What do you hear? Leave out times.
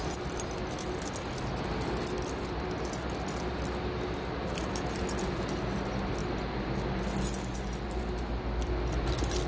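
Steady hum of building ventilation and mechanical equipment.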